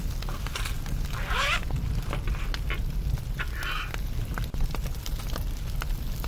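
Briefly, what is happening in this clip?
Wood fire crackling.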